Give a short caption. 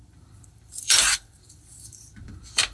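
A dive watch being handled on the steel platform of a kitchen scale.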